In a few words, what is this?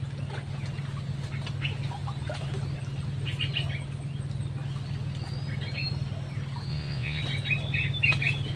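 bird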